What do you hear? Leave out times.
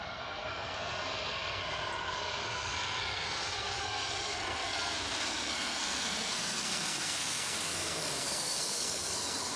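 Twin-engine jet airliner on final approach with its landing gear down, passing low overhead.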